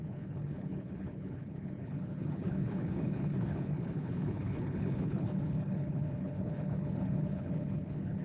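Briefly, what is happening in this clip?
Mill machinery running: a loud, steady mechanical drone with a low hum and a faint steady whine.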